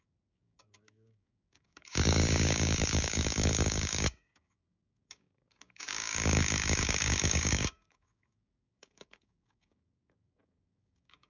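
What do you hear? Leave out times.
Cordless brushless impact wrench hammering lug nuts tight on a wheel.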